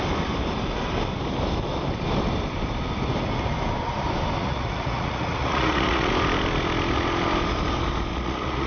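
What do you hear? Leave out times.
Wind buffeting the microphone over the engine and road noise of a motorbike riding through traffic, steady throughout.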